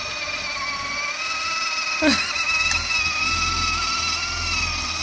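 Electric drive motors and gearbox of a child's ride-on toy Lamborghini running as it drives along, a steady whine with a slight waver in pitch that stops near the end.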